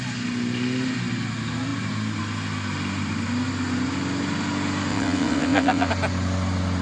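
UAZ off-road vehicle's engine running as it drives across the field. Its pitch dips right at the start, climbs again over the next few seconds and then holds steady, growing slightly louder as it comes closer.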